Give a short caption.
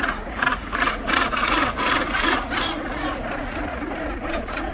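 Northern gannets calling close up at a colony.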